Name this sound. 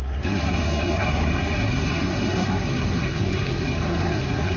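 meat mixer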